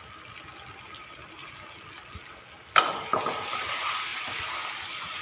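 Low, steady hiss of masala simmering in a metal kadhai. About three seconds in, a long-handled metal ladle clanks twice against the pan, then stirs through the thick curry with a louder sizzle.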